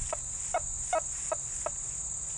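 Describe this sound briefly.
Nokta Fors Core metal detector giving short, broken chirps as the coil sweeps over a rusty iron nail: a few scattered blips.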